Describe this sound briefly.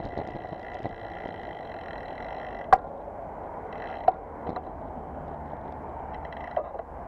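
Bicycle riding slowly on a wet road, heard from a bike-mounted camera: steady tyre and wind noise, with four sharp clicks or knocks from the bike.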